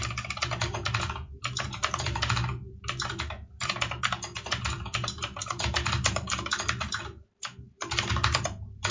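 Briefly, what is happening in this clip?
Typing on a computer keyboard.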